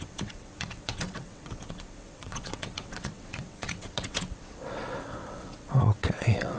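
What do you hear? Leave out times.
Computer keyboard typing a short line of text.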